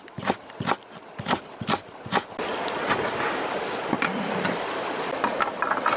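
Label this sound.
knife chopping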